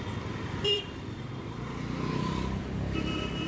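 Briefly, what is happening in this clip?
Road traffic with cars and scooters passing close by, and vehicle horns.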